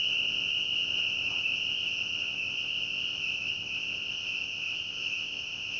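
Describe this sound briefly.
Dense night chorus of frogs: a steady, high-pitched peeping trill of many overlapping calls.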